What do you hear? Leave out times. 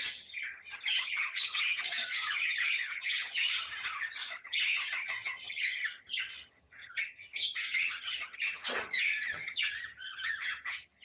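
Budgerigars chattering without a break in a fast warble of chirps and squawks, with a few sharper, louder calls. This is breeding-condition chatter of the kind played to pet budgies to get them ready to mate.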